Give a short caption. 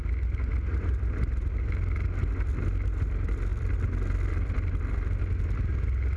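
ATV engine running steadily as the quad rides along a muddy trail, heard from a camera mounted on its front rack, with a heavy, constant low rumble.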